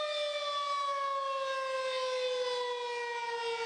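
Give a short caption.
Federal Signal 2001-DC twelve-port rotating civil defense siren sounding loudly.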